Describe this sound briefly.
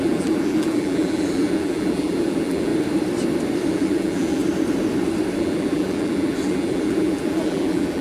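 Steady cabin noise of a Boeing 737-800 taxiing, with its CFM56-7B jet engines running, heard from a window seat inside the cabin.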